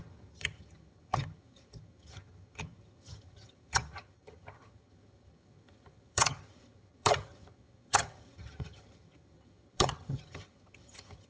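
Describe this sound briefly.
Metallic silver slime being poked, stretched and squished by hand, giving sharp sticky clicks and crackling pops. These come in scattered single snaps.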